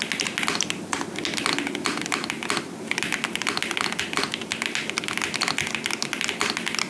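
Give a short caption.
Typing on a QK65 R1 aluminium mechanical keyboard in a clack build: lubed Jwick Black linear switches on an FR4 plate with gasket socks, no PE foam, lubed Owlab stabilizers.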